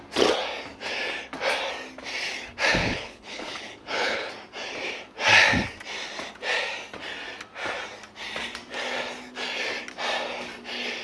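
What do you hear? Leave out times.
A man breathing hard and fast from the exertion of climbing a long, steep flight of steel stairs, one loud breath after another at an even pace.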